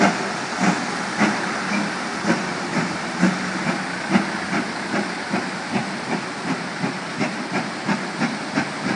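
GWR Large Prairie 2-6-2 tank engine 5199 working a train under steam, its exhaust beats coming steadily and quickening from about two to three a second as it pulls away, over the steady rush of river rapids.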